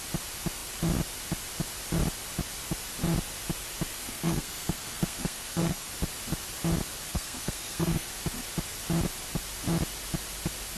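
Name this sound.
heartbeat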